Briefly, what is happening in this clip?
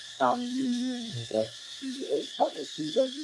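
Steady high-pitched insect drone.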